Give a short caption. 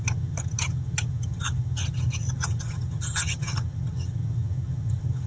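Origami paper crinkling and crackling in the fingers as a small sheet is folded and creased: short, scattered crackles, a couple a little sharper, over a steady low hum.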